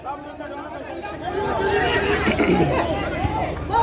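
Spectators along the touchline talking and calling out over one another, a steady babble of many voices.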